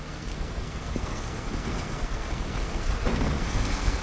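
Rain falling on a moving vehicle on a wet dirt road, over a steady low rumble of engine and tyres. The sound grows slightly louder in the second half.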